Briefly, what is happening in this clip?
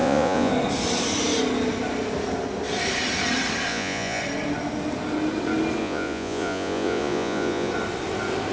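Level-crossing warning bell dinging rapidly while an electric commuter train approaches and runs past over the crossing.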